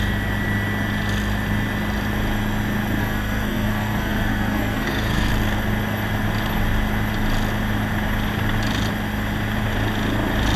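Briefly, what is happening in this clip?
Helicopter's turbine engine and rotor running up on the pad, heard from inside the cabin.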